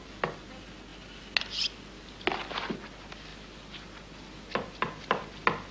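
About a dozen sharp, short clacks at uneven spacing, some in quick clusters, with a brief swish about one and a half seconds in.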